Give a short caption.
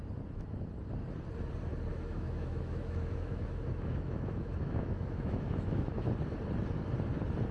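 Road and engine noise of a vehicle driving, heard from inside: a steady rumble with tyre hiss.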